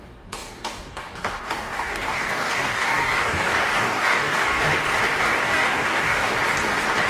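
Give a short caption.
Theatre audience applauding.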